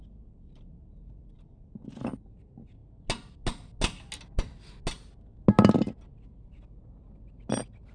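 Sharp metallic clinks and knocks of a tool against a Toyota Vios front brake caliper as the caliper is fitted back over the disc: a quick run of about seven strikes in the middle, the loudest near the end of that run, then one ringing clink near the end.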